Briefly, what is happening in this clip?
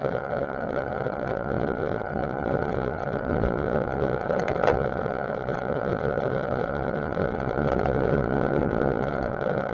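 Mountain bike riding over a sandy dirt trail, heard from a camera carried by the rider.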